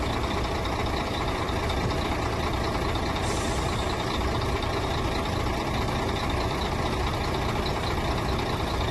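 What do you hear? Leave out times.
The diesel engine of a HOWO 6x4 dump truck running steadily during a tipper-body lifting test, with no change in speed.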